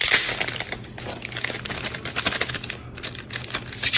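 Paper crinkling and rustling as a folded instruction manual and its wrapping are handled, in irregular rustles with a louder crackle just after the start and a few more near the end.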